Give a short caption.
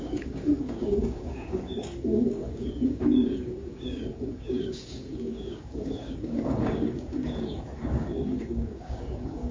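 Many homing pigeons cooing over one another, a continuous low warbling, with short high chirps repeating throughout.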